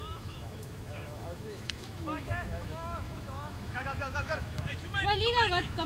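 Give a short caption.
Distant shouts and calls from soccer players on the field.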